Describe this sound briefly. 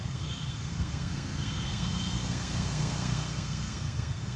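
Steady low outdoor rumble under a constant hiss.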